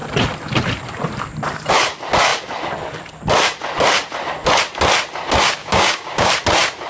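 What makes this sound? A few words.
pistol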